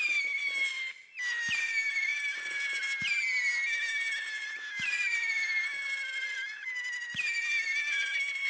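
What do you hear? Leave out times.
A whistle-shot fireworks cake firing shot after shot.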